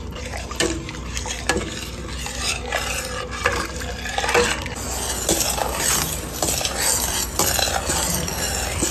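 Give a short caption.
Metal spoon stirring coconut milk in a stainless steel pot, the liquid swishing.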